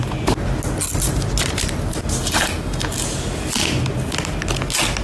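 Laptop packaging being handled in a run of short, crisp rustles and clicks: a paper card sleeve, and the protective plastic film around a MacBook power adapter, with the loudest crackles about three and a half and four and a half seconds in.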